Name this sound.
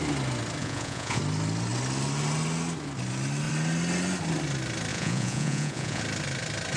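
car engine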